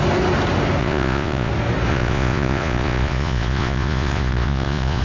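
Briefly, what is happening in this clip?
Double-deck electric suburban train running away.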